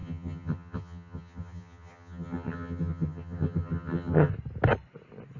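Chesapeake Bay retriever making rough, breathy noises close to the microphone, loudest from about halfway through until near the end, among scattered clicks and knocks.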